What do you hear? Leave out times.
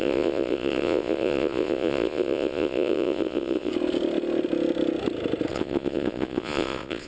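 Dirt bike engine running at low revs with a wavering note as the bike rolls down a dirt trail.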